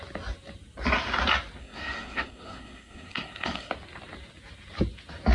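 Crushed Ader gym chalk squeezed and crumbled in the hands, making soft crunching in bursts, with a few single crackles between and the loudest crunching near the end.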